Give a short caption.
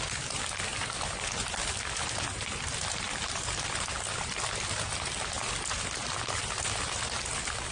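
Rain and running water: a steady fine hiss made of a dense patter of small drops.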